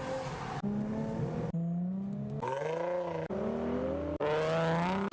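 Modified Japanese cars accelerating and revving hard, one after another in short clips of about a second each, with abrupt jumps between them.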